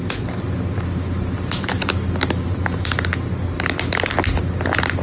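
Plastic wrapping bag being handled, crinkling in scattered small crackles that come in short clusters, busiest near the end.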